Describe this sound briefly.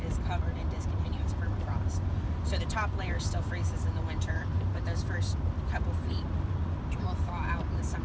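Steady low rumble of a Chevrolet van's engine and tyres heard from inside the cabin at highway speed, with a voice talking over it.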